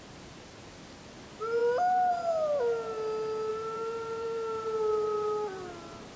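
Gray wolf pup howling: one long howl that jumps up in pitch near its start, holds steady, then falls away at the end.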